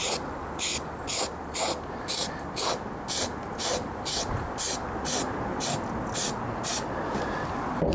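Aerosol can of Hammerite spray paint being shaken before spraying, its mixing ball rattling in short, even bursts about twice a second. The rattling stops and a single thump follows near the end.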